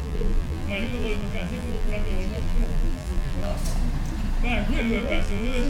Via Vintler, Bolzano BZ, Italia - 26.10.19 - dopo una rissa al parco Vintola
Parco davanti al Centro Giovani Vintola 18: un uomo interviene a sedare una rissa tra due ragazzi.
registrato Massimo Carozzi